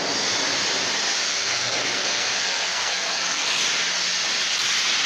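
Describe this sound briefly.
Steady loud hissing rush of noise, swelling briefly a few times.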